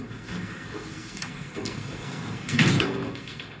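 Elevator's automatic sliding doors running closed, with a knock about three seconds in as they shut.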